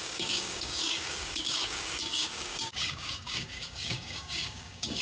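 Metal ladle stirring and scraping onions, tomatoes and ginger as they sauté and sizzle in oil in a large iron kadai, with sharp scrapes against the pan. The sound becomes quieter after about three seconds.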